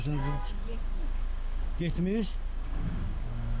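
A car engine idling with a steady low rumble, heard from inside the car, under short bursts of talking.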